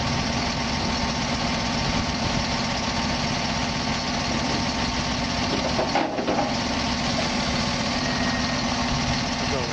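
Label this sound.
dump truck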